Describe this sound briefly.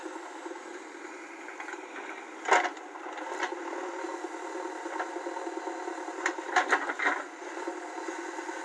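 JCB 3DX backhoe loader's diesel engine running steadily while the backhoe arm digs soil, with sharp irregular knocks and clatter from the bucket and boom.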